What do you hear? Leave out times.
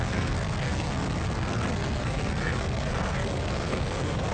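Soyuz rocket's liquid-fuelled first stage, four strap-on boosters and core engine, firing at full thrust as it climbs after liftoff: a steady, deep rumble. Faint voices come through over it.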